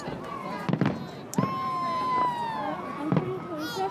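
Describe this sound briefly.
Aerial fireworks shells bursting.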